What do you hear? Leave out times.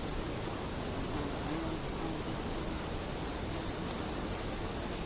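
Crickets chirping faintly.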